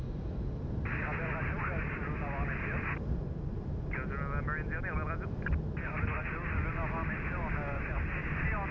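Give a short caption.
Airbus A220 cockpit during the takeoff roll: a steady low rumble from the Pratt & Whitney geared turbofans at takeoff thrust and from the wheels on the runway.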